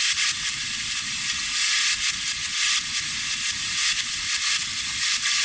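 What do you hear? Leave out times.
Gravity-feed compressed-air spray gun spraying primer, a steady hiss of air and atomised paint that drops off briefly again and again as the trigger is worked in short passes.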